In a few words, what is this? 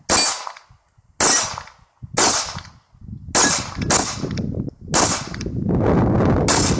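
pistol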